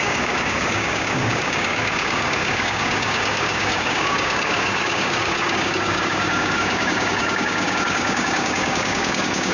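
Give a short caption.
An engine running steadily and loudly, with a few faint wavering tones above it.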